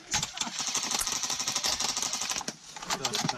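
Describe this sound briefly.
Airsoft guns firing on full auto.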